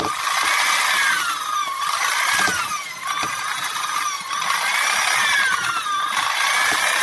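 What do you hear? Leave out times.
Small handheld electric chainsaw running and cutting into a tree trunk, its motor whine dipping and rising in pitch as the chain bites into the wood.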